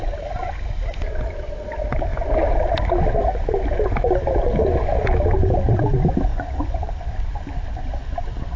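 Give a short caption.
Muffled underwater sound picked up by a camera submerged in the sea: a steady low rumble and gurgling water.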